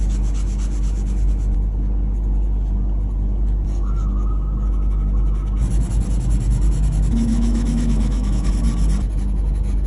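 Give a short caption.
Coloured pencils scratching across dot-grid notebook paper in quick back-and-forth shading strokes, coming in runs with short pauses between them.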